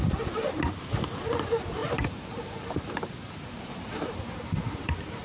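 Axial SCX10 crawler's Castle ROC412 2300kv brushless motor buzzing as the truck crawls slowly over stones, with several sharp knocks of tires and chassis against the rocks.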